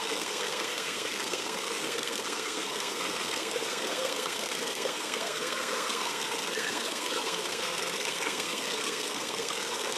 Water stream in Parque da Lavandeira recorded with a Sony M10.
Porto, Portugal, 6 May 2021